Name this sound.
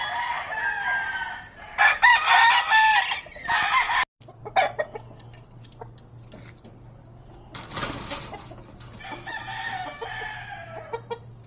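rooster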